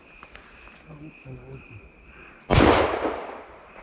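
A single sharp gunshot about two-thirds of the way through, its report dying away over about a second, over a steady high insect buzz.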